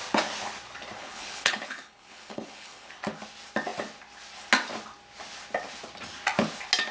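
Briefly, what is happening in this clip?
A dog's muzzle working inside a stainless steel bowl.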